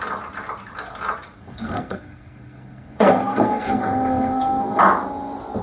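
Ceramic coffee mug lifted off the metal drip tray of a Melitta Caffeo Solo coffee machine and set down on the counter: a sudden click, then a few sharp clinks. From the first click on, the machine's motor runs with a steady whine as it returns to its basic setting.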